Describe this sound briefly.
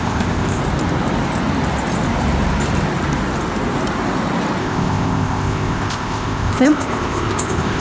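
Light metallic jingling of a dog's collar tags and lead as the dog walks on a lead, over steady outdoor background noise.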